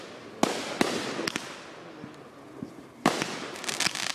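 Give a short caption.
Aerial fireworks bursting in quick succession: a dense, continuous run of bangs and crackles.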